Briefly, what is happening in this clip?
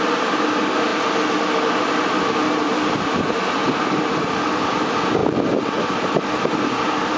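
VR Sr2 electric locomotive standing at the platform with its blowers and electrical equipment running: a steady hum with several steady tones.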